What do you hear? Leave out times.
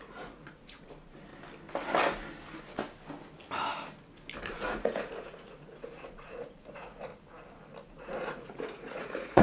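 Sounds of eating at a table: scattered light clicks and rustles of fries, plate and paper wrapper being handled.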